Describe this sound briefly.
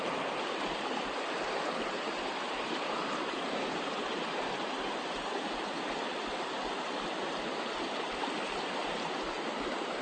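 Shallow river water rushing steadily over rocky shoals and riffles.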